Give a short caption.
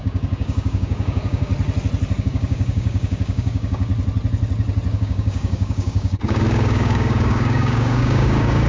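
Honda Rubicon ATV engine idling with an even, quick pulse.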